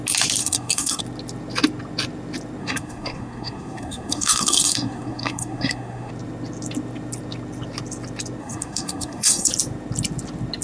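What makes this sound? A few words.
insect shell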